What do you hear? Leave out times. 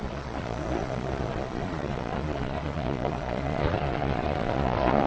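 A vehicle on the move: steady engine and road noise, with no break or change in pitch.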